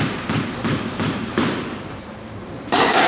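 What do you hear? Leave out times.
Squash rally.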